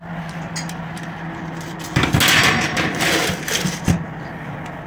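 Metal baking tray scraping as it is slid onto the wire rack of a preheated Beko oven. The scrape is loudest about two seconds in and lasts over a second, followed by a click and a sharp knock at the very end, all over the steady hum of the oven fan.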